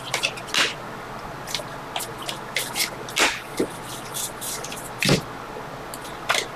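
A stack of baseball trading cards being thumbed through by hand: scattered soft clicks and rustles as the cards slide and snap past one another, with a few sharper snaps and a slightly heavier tap about four and a half seconds in.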